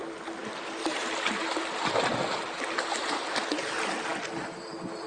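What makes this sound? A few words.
water lapping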